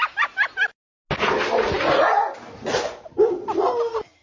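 A quick run of short high-pitched calls, about four a second, breaks off about a second in. After that a dog barks and whines loudly, ending in a lower, wavering cry.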